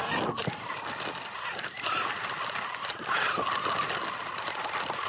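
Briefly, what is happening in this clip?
Segway X260 electric dirt bike riding along a dirt trail: the electric motor's whine rises and falls with the throttle over a steady rush of tyre and wind noise, with a few sharp knocks from bumps.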